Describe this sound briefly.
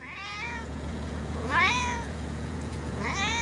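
Calico kitten meowing repeatedly.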